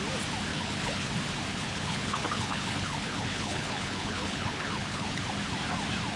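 Heavy fire engine's engine running steadily with a low drone and an even hiss, with many short falling chirps over it.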